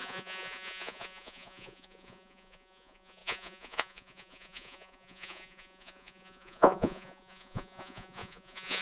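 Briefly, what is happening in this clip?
Parcel packaging being crumpled and torn open by hand: steady crinkling and rustling.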